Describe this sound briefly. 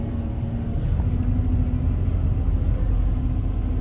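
Tractor engine running steadily under load while pulling a cultivator, a low drone whose pitch drifts slightly, with a few faint clicks.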